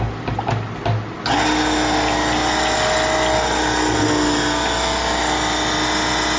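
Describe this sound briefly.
A few light knocks as a handheld stick blender is set into a plastic jug.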